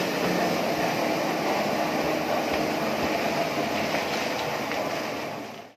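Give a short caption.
Electric posho mill, a belt-driven hammer mill, running steadily as it grinds maize and cassava into flour: a loud, even mechanical din.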